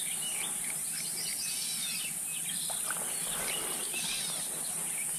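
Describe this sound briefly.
Streamside outdoor ambience: birds singing over a steady high-pitched hiss. A few brief knocks and rustles come through.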